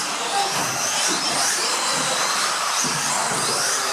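Several electric radio-controlled off-road cars racing together. Their motors whine over one another, each sliding up and down in pitch as the cars speed up and slow down.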